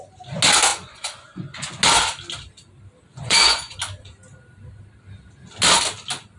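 A fishing rod whipped against a man's bare back, four sharp smacks spaced about one to two and a half seconds apart.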